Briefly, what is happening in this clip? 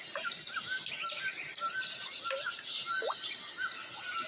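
Outdoor ambience: small birds chirping with short, quickly repeated notes over a steady, high-pitched insect drone.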